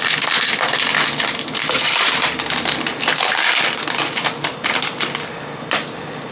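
Foil trading-card pack wrapper being torn open and crinkled, with quick crackles and rustles for about five seconds. A single sharp tap comes near the end.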